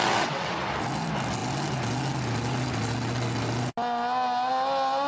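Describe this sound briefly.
Mini modified pulling tractor engines running hard at high revs under load while pulling the sled, in three separate runs.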